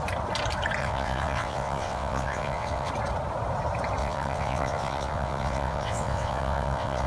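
Water trickling steadily into a small garden pond, with a low wind rumble on the microphone.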